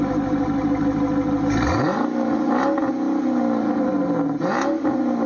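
2015 Dodge Challenger R/T's 5.7-litre Hemi V8 exhaust idling, then revved twice, about one and a half seconds in and again about four and a half seconds in. Each rev rises quickly and falls back to idle.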